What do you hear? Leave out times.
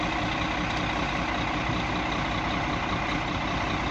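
Caterpillar crawler bulldozer's diesel engine running.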